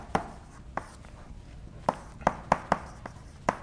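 Chalk writing on a blackboard: a string of short, irregular taps and light scrapes as words are written.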